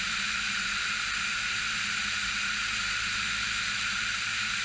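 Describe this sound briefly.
Diamond DA40 NG light aircraft's turbo-diesel engine and propeller running steadily in level flight, an unchanging drone with no rise or fall in pitch.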